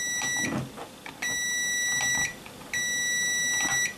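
A multimeter's continuity buzzer beeps three times at one steady high pitch, each beep about a second long with a short gap between, as the circuit between the microphone's white TX wire and its common wire is made and broken.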